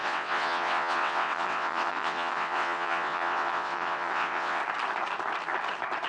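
Audience applauding steadily: many people clapping at once, the sound starting abruptly and fading out just after.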